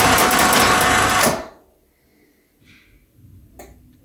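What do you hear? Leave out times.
Fire roller shutter being driven open by its electric motor.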